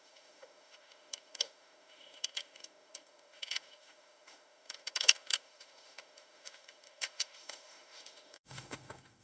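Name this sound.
hand tools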